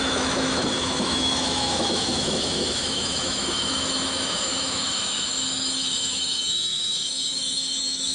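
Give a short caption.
Amtrak passenger train of stainless-steel cars rolling past.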